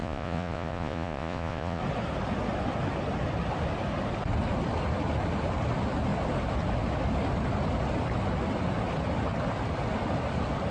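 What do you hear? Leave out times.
Rain-swollen creek running fast over rocks in muddy rapids: a steady rush of water.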